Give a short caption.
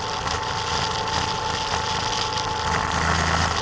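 Vehicle on the move: engine running steadily with wind and road noise on an outside-mounted camera, and a whine that drifts slowly in pitch.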